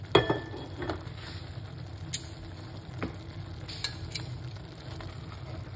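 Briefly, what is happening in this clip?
Mixed vegetables sizzling in an aluminium pot, with scattered knocks and clinks of a utensil against the pot as they are stirred.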